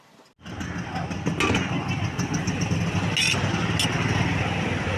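About half a second in, a steady background hum with traffic-like noise begins. Over it come a few sharp metallic clinks of serving utensils against a large aluminium pot, the loudest about one and a half and three and a half seconds in.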